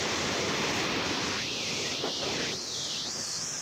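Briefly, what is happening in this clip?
Waterfall cascades rushing, a loud steady wash of water noise.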